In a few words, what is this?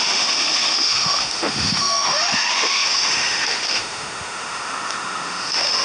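RC car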